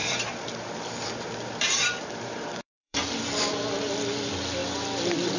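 Food sizzling on a steel flat-top gas griddle, with a metal spatula scraping across the cooking surface a couple of times. The sound cuts out for a moment a little under three seconds in, then bacon strips sizzle steadily.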